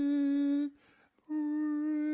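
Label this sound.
singing voice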